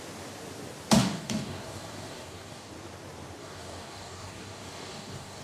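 Steady harbour ambience of water lapping, with a heavy thump about a second in and a lighter knock half a second after it.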